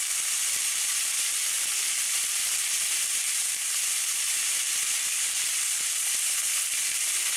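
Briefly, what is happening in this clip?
A beef fillet searing in a hot, lightly oiled pan, the oil sizzling steadily as the underside browns.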